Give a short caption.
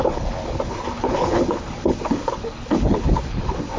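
Small waves slapping and lapping against the hull of a bass boat, with scattered sharp knocks and thumps from movement on the deck.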